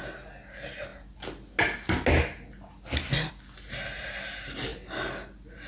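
Close-up eating sounds of a person eating spicy cucumber salad: chewing with short sharp breaths, typical of reacting to chilli heat. The loudest burst comes about one and a half seconds in.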